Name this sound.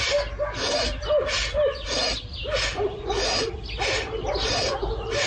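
breathing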